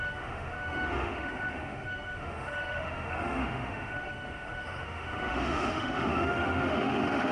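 Motor grader's diesel engine running steadily as it works the gravel road, growing louder a little past halfway through.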